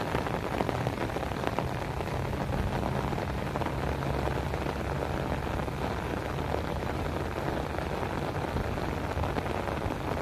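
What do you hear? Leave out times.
Heavy rain falling steadily: a dense hiss of drops with many close individual drop hits.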